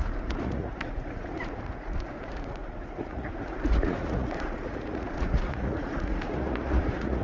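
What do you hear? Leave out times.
Rushing white water around a kayak, with splashing paddle strokes and sharp knocks throughout, heard close up through a deck-mounted camera's microphone.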